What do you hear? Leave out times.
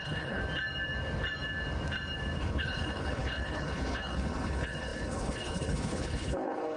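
Union Pacific freight train's diesel locomotives passing close by with a continuous heavy rumble and wheel noise on the rails.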